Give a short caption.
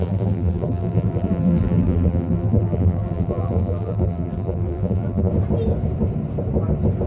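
Interior running noise of a Pesa 19WE electric multiple unit at speed.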